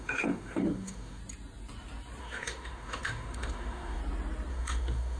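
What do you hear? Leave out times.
Small metal clicks and knocks from watchmaker's hand tools on a wristwatch case at the bench.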